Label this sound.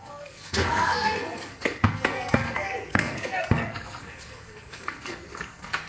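basketball game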